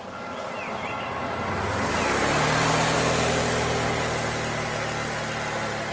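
Approaching diesel freight locomotive: a steady low engine drone sets in with a rushing noise that swells to a peak about two and a half seconds in and slowly eases off.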